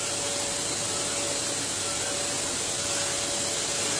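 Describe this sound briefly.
Tyre retreading workshop: a machine hums steadily under scattered clanks and knocks.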